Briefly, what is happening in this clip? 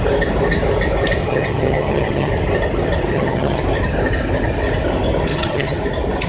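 WDG3A diesel-electric locomotive's 16-cylinder ALCO 251 engine idling, a steady low rumble under a constant hiss.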